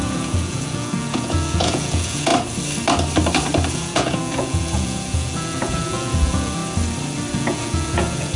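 Mushrooms sizzling as they fry in a pan, with a run of scraping and clattering about one and a half to three and a half seconds in as they are stirred. Near the end, two knife cuts click on a wooden cutting board.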